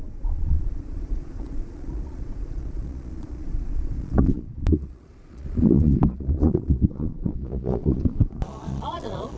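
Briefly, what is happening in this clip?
Water moving around an action camera held underwater, heard through its waterproof housing: a muffled low rumble with scattered clicks and knocks.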